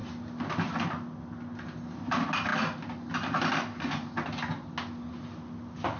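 Items being handled and rummaged through on a wire shelf rack: a series of short clatters and knocks, loudest about two and a half and three and a half seconds in.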